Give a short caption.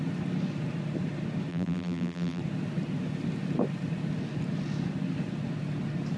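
Small passenger ferry's engine running at a steady low drone while under way.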